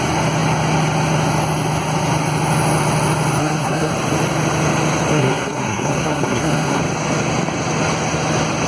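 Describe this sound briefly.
Kenworth T800's Cummins diesel engine under engine brake on a long mountain descent.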